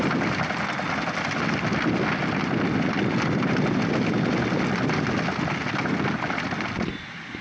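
Manure spreader at work: a dense crackling patter of flung manure clumps with many sharp hits over steady machine noise, cutting off abruptly near the end.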